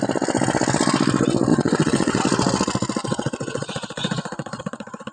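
A small engine running with a fast, even pulse, growing louder to about one and a half seconds in and then fading away, as if it passes by.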